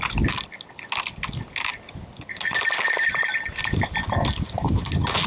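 Wading through shallow, partly frozen marsh water: thin ice crackling and clinking underfoot in a run of small sharp clicks, with heavier sloshing of water from about two-thirds of the way in.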